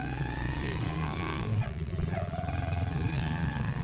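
An engine running steadily, with a low, fast pulse.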